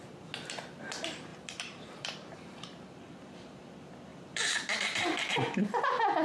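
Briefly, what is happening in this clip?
A few soft clicks and knocks.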